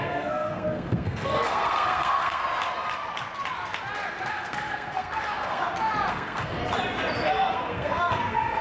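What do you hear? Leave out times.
A basketball being dribbled on a gym floor amid players' and spectators' voices.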